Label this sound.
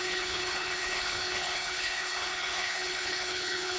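rotary tool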